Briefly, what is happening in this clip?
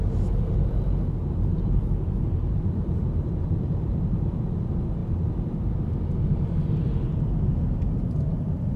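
Car driving, its engine and road noise heard from inside the cabin.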